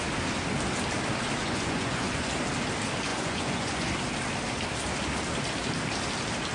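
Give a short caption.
Heavy rain falling steadily on corrugated sheet roofs and a courtyard, with water pouring off the eaves.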